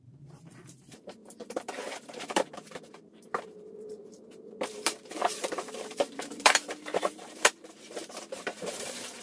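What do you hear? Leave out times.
A cardboard box and styrofoam packing blocks being handled: irregular scraping, rustling and squeaking of foam against cardboard.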